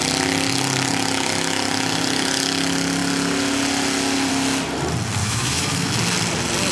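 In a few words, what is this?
car engine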